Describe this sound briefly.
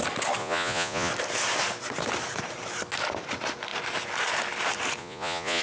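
Cardboard box flaps being pulled open and crumpled brown kraft packing paper rustling and crinkling as a hand digs through it, with scattered light taps and knocks.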